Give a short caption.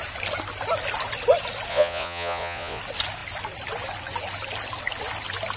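Steady trickle of a flowing stream.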